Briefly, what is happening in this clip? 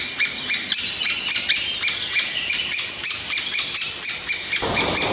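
Great spotted woodpecker chicks begging from the nest hole.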